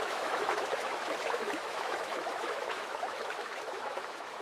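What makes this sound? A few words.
fountain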